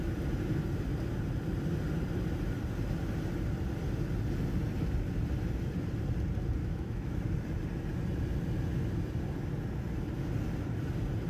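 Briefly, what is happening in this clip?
Steady low road rumble of a car at highway speed, heard from inside the cabin: tyre and engine noise.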